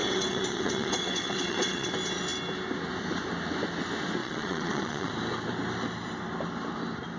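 Passenger cars of a dinner train rolling past at low speed: a steady rumble of wheels on rail, with a run of quick ticks and a faint steady tone until about two and a half seconds in, then a smoother rumble that eases a little as the train moves away.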